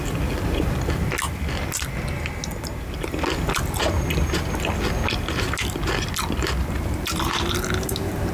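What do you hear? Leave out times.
Close-up eating sounds: crisp bites and steady wet chewing of fruit pieces pulled off skewers.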